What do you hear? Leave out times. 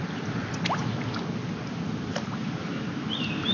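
Steady low rush of water and wind around a drifting kayak.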